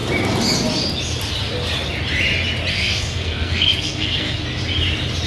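Caged cockatiels chirping with short calls throughout, with wings fluttering in the cage. A steady low hum runs underneath.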